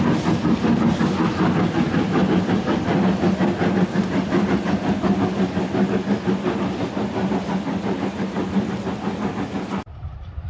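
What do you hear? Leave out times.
Steam locomotive working away with a steady beat of exhaust chuffs over hissing steam, fading as it pulls off.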